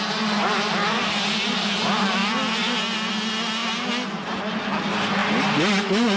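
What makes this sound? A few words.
motorcycle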